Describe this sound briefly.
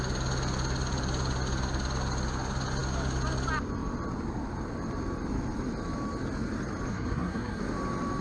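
A steady low engine drone.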